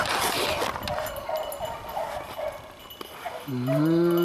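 Rustling through dry leaf litter, with faint short cries in the distance, then about four seconds in a loud, long, low drawn-out call that holds steady and rises in pitch at its end.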